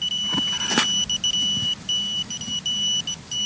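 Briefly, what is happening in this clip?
Handheld metal-detecting pinpointer sounding a steady high-pitched tone in short and longer pulses as it is probed into the dirt of a dig hole: it is signalling a metal target still in the hole.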